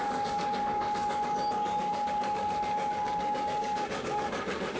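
Full-size Thomas the Tank Engine locomotive running past with its coaches, its whistle held on one long steady note. The whistle breaks off about four seconds in and sounds again near the end, over the steady noise of the running train.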